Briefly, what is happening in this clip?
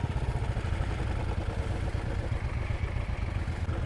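Motorcycle engine running steadily in low gear, climbing a rough unpaved mountain track, with an even pulsing beat.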